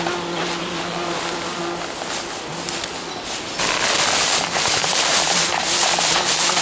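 A flying insect buzzes with a steady low hum. About three and a half seconds in, louder rustling and crackling starts as hands lay and press down slabs of dry forest moss.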